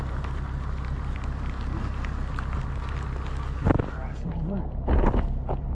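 Steady rushing noise of rain and wind on the microphone, with low rumble from traffic on the wet road. Two sharp thumps come about four and five seconds in.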